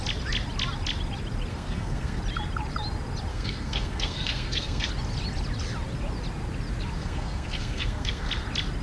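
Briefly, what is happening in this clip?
A bird calling repeatedly.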